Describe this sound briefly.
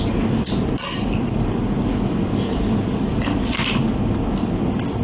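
Chopsticks clicking and scraping against a plate of instant noodles, in scattered short, faint taps, with a few brief slurping and chewing sounds of eating noodles.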